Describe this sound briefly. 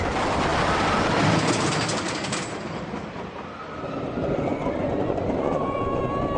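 Roller coaster train running along its track with a steady rush of noise, and riders' voices calling out over it.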